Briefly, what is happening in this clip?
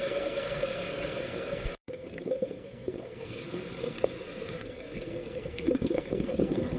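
Scuba diver breathing through a regulator, recorded underwater.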